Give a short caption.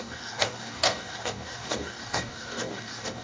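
Kodak ESP Office 6150 inkjet all-in-one printing a colour photo: the print-head carriage shuttles back and forth in a steady, quick, even rhythm.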